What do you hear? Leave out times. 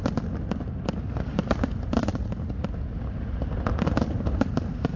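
Fireworks display.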